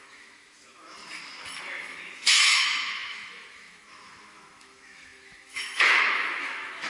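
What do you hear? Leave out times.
Gym weights dropped or set down on the floor.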